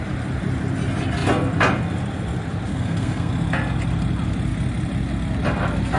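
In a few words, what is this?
engine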